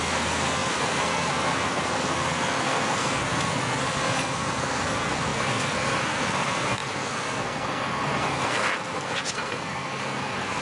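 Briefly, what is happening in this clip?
Water rushing through a fire hydrant's Humat valve as it is opened to charge a 5-inch supply hose, a steady loud rush with a fire engine running underneath.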